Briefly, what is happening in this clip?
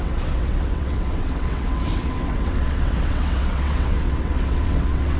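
The yacht's 140 hp Volkswagen marine diesel engine running steadily at about 2000 RPM under way, a continuous low drone.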